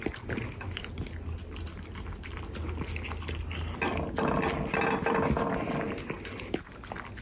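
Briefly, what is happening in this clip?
Miniature dachshund licking and chewing food scraps off a ceramic plate, quiet wet lapping and clicking in uneven spells.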